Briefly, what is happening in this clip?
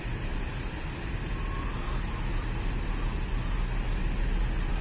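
Steady low diesel rumble of a large coach bus moving slowly at walking pace.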